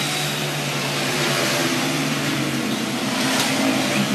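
A motor running steadily at a constant low pitch, with no revving.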